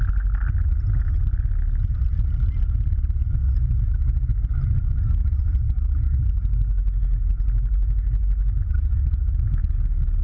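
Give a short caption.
Motorcycle engine running close to the microphone.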